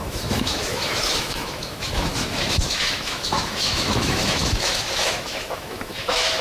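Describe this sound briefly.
Dogs eating from their food bowls: irregular small clicks and crunches.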